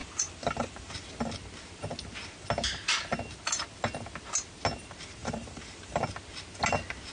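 Irregular clicks and knocks of a chainsaw's plastic and metal parts being handled and turned by hand around the oil pump and drive sprocket, with a few sharper clacks.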